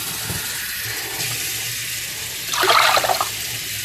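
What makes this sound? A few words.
water tap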